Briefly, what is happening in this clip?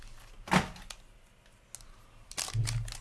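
Packaging of an Upper Deck Black Diamond hockey card box and its wrapped pack being torn and crinkled open by hand, in sharp crackling strokes.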